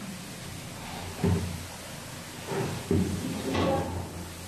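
A few dull knocks and bumps inside a steel machine, over a steady hiss.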